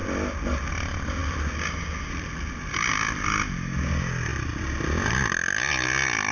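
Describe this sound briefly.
Motocross dirt bike engine running hard around a track, its pitch rising and falling as the rider works the throttle.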